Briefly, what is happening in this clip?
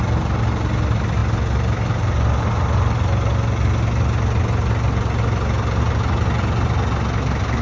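The Nissan TD27 four-cylinder diesel engine of a 1992 Nissan Caravan van idling steadily.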